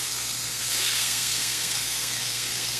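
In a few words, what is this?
frying pan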